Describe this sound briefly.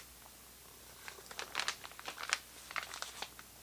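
Plastic packet of dried bonito flakes crinkling and crackling in repeated bursts, with short pauses, as hands open it and dig flakes out.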